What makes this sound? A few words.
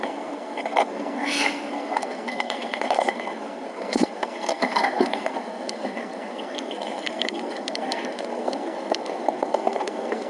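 pygmy marmoset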